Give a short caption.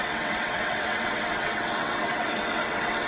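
Bagged Riccar 8905 vacuum cleaner running steadily while picking up a test mess of debris, with a few sharp clicks of debris going up the hose.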